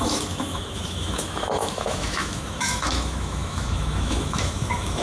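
A few soft, scattered clicks and knocks as pieces of coconut are dropped into a small metal kadai with a little oil.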